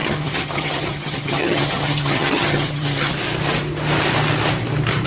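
Clear plastic packaging bag crinkling and rustling as it is handled, in irregular bursts, with the loudest crackle a little under one and a half seconds in.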